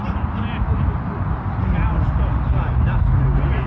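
Steady low rumble of wind on the phone's microphone, with faint voices of onlookers chatting and a few short calls in the background.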